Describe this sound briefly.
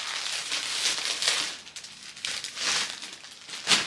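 Plastic clothing bag crinkling and rustling in uneven bursts as clothes are pulled out of it and handled.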